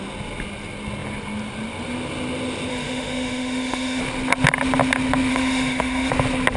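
Personal watercraft engine running at speed, its pitch stepping up a little about two seconds in, over the rush of water and spray along the hull. From about halfway, the sound grows louder, with many sharp slaps as the hull hits the chop and spray strikes.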